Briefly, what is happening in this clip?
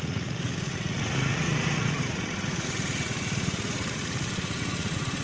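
Small motor vehicle's engine running steadily as it travels, with a low, even hum under a rushing noise.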